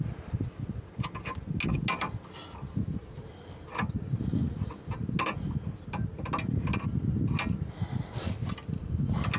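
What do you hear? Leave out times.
Irregular metal clicks and clinks of an open-end wrench working the nut on a steering tie rod end, tightening it.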